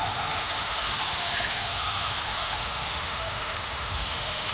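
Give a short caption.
Lionel O gauge model train running along metal track, a steady whine with the clatter of its wheels on the rails.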